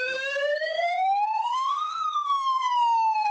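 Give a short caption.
MX AM21SD+ handheld megaphone sounding its built-in siren.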